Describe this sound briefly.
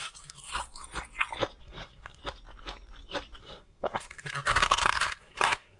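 Close-miked biting and chewing of frosted, coloured moulded ice: crisp, dense crunching that goes on without a break.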